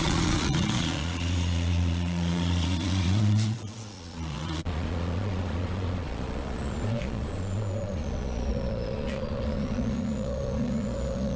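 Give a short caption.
Racing truck's diesel engine pulling away hard, its pitch climbing through the gears.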